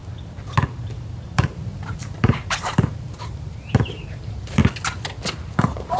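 Basketball dribbled on a concrete court: sharp slaps of the ball on the slab, a little under a second apart, with a louder bang near the end.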